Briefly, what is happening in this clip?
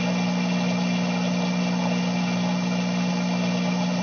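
Steady low motor hum with an even hiss, unchanging throughout.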